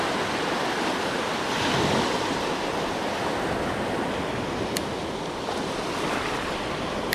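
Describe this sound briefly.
Shallow ocean surf washing and breaking, a steady rushing wash of foamy water.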